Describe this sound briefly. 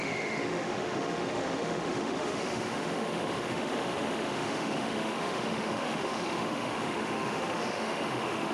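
JR Tokaido Line electric commuter train pulling out of the platform, its running noise carrying faint whining tones that slowly rise in pitch as it gathers speed.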